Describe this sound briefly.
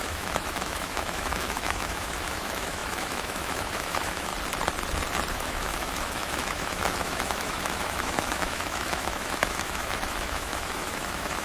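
Steady rain falling on a tent, heard from inside: a constant hiss with many separate drop taps on the fabric.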